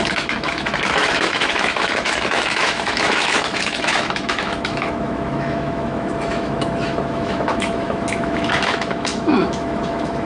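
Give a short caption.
Foil-lined plastic snack wrappers crinkling and tearing as they are pulled open by hand, in irregular bursts of crackling.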